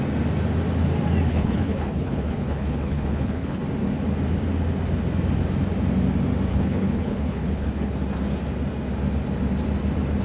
Soundscapes > Urban
Driving by on bus as passanger (ST)
Recorded with Zoom H6studio XY built-in microphones.